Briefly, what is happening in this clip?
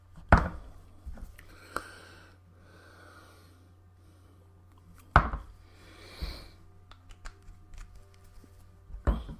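Sub-ohm vape draws on a Joyetech eVic Primo mod with a rebuildable dripping atomizer fired at 105 watts on a 0.13-ohm coil.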